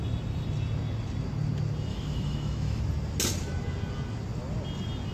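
Steady low hum of road traffic, with one sharp clack about three and a half seconds in, from the guards' drill.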